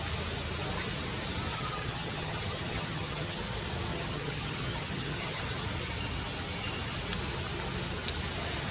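Steady outdoor ambience: a constant high-pitched insect drone over a low rumble, with one faint click near the end.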